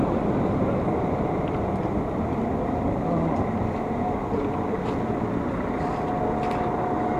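Scania Citywide LF articulated city bus running steadily at a stop with its doors open, heard from its doorway and then from the pavement beside it. A steady high tone joins about five and a half seconds in.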